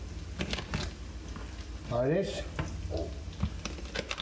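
Chopped onion frying in oil in a pan, a steady sizzle, with sharp clicks and cracks of a chef's knife cutting through a lobster's shell onto a plastic cutting board. A short bit of voice comes in about two seconds in.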